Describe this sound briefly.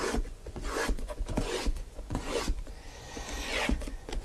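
Shrink-wrapped cardboard card boxes being handled and shifted on a table: irregular crinkling and scraping of plastic wrap and cardboard with many light clicks and knocks, a few sharper clicks late on.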